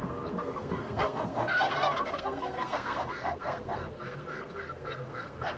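White domestic geese honking, several calls overlapping in a continuous chatter.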